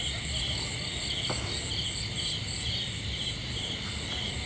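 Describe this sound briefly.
Night insect chorus: crickets and other insects trilling steadily at several pitches at once, some in fast pulses, with a few faint soft clicks.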